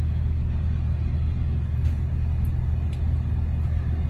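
Steady low rumble in the background, with a few faint clicks about one and a half to two and a half seconds in.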